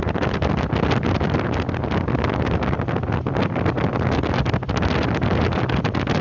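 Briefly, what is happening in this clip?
Dune buggy engine running as the buggy drives over sand, with wind buffeting the microphone; the noise drops in a few brief lulls.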